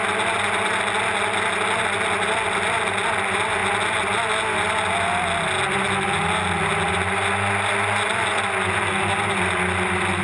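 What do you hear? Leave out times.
DJI Phantom quadcopter's electric motors and propellers buzzing steadily in flight, recorded from on board, the pitch wavering slightly up and down as the motors change speed.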